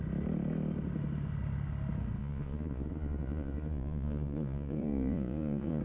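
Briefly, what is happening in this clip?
Dirt bike engine running hard on a forest trail, the revs rising and falling repeatedly as the throttle is worked, with occasional knocks and rattles from the bike over rough ground.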